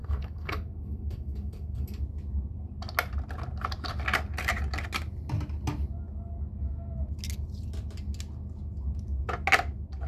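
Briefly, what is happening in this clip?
Irregular light clicking and clattering of small hard plastic toy pieces being handled, in short bunches, over a low steady hum.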